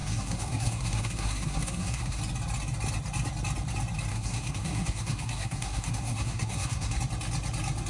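Cammed Chevrolet Silverado V8, fitted with a Brian Tooley stage 3 camshaft and running with no catalytic converters, idling steadily and loudly through open exhaust cutouts.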